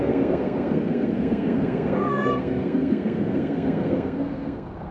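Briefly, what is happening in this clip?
Carriages of a steam-hauled heritage train roll past on the rails before the sound drops away.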